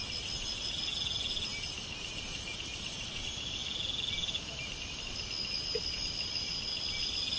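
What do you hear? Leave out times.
Chorus of crickets.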